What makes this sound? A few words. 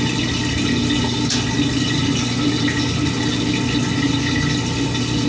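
washing machine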